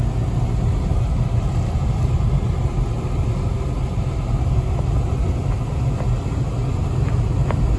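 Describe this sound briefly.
Steady low rumble of engine and tyre noise inside a Nissan Magnite's cabin as it drives along at an even pace.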